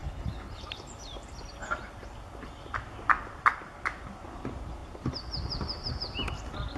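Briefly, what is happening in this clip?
Blue-and-white flycatcher singing.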